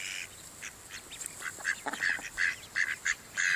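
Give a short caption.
Mallard ducklings calling.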